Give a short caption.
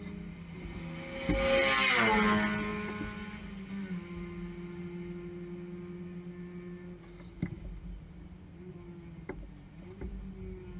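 Vehicle engines running low and steady, heard from inside a race car's cabin.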